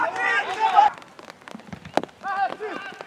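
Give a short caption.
Football players shouting and calling to each other on the pitch, with scattered sharp clicks and knocks.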